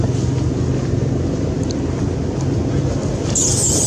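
A macaque's harsh, high-pitched screech, about a second long near the end, over a steady low engine-like rumble.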